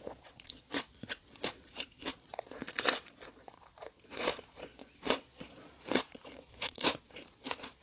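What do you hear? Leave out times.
Close-miked chewing of Vietnamese fresh spring rolls (gỏi cuốn), rice paper wrapped around crisp raw vegetables and shrimp, eaten with the mouth closed.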